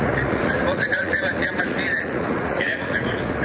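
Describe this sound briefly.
Indistinct voices from a council chamber over a steady low rumble and hiss, as picked up by a recording made off a screen.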